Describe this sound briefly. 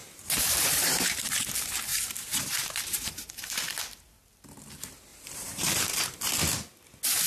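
Plastic bags around firework shells crinkling and rustling as they are handled and pulled out of a box. The sound comes in bursts with short pauses.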